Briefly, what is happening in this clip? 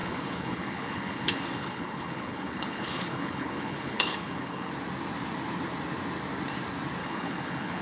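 A metal spatula stirring a simmering stir-fry of tempe, green beans and tofu in a stainless steel wok, clinking and scraping against the metal.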